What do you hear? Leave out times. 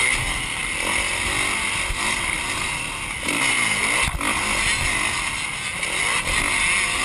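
Dirt bike engine revving up and down as it is ridden hard around a motocross track, rising and falling through the laps.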